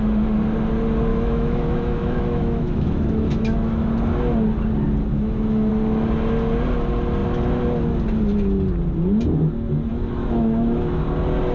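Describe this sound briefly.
Bentley Continental GT's engine under hard racing load.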